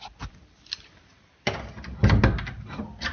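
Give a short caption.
Antique pine wardrobe door being unlocked and opened by hand: a few light metallic clicks.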